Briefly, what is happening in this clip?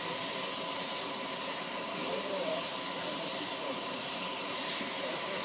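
Steady hiss of steam venting from the standing BFD 9, a 1914 SLM Winterthur HG 3/4 Abt-rack steam locomotive.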